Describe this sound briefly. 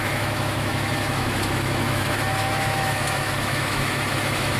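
Tractor engine running at a steady speed while pulling a spring-tine cultivator through the soil: a constant low drone that holds the same pitch throughout.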